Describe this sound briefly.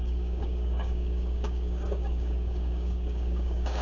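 Cardboard snack box being opened and unpacked by hand: a few light scattered clicks and taps.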